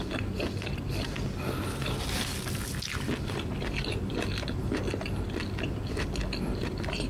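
Close-miked chewing of a mouthful of seafood with the mouth closed: wet mouth sounds with irregular small clicks and crunches, one louder about two and a half seconds in.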